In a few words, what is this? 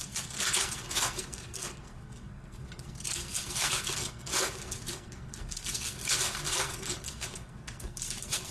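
keyboard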